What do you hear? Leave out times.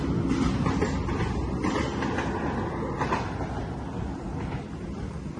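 A passing train.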